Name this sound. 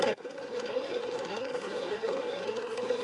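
power tools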